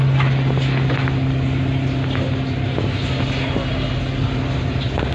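A steady low motor hum, with a few light clicks of parrots' beaks and feet on a wire cage as they eat.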